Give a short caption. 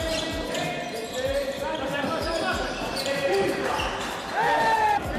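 Basketball game sounds in a large sports hall: the ball bouncing on the wooden court, with players calling out over the play.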